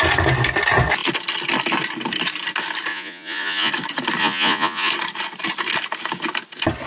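Lantern parts being handled and fitted together: a quick, irregular run of light clicks and taps as the chimney, glass globe and cap are put in place.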